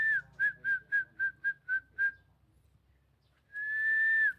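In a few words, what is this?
whistling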